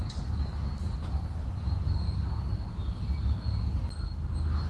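Insects chirping in the trees: a steady high trill with short chirps repeating about twice a second, over a steady low rumble.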